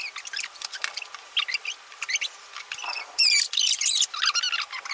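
Rapid high-pitched chirps and squeaks, with a loud burst of them about three and a half seconds in.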